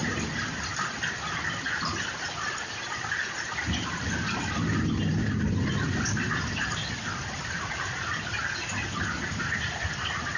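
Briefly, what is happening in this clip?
Steady rain hissing throughout a thunderstorm, with thunder rolling in low underneath.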